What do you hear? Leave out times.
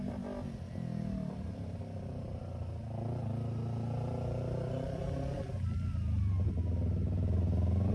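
Yamaha YZF-R25's parallel-twin engine running through a Tiger aftermarket exhaust while riding. The note rises in repeated pulls as the bike accelerates, with brief breaks between pulls, and falls away in between.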